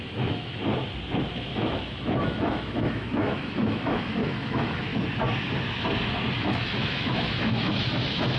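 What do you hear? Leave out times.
B&O steam locomotive working.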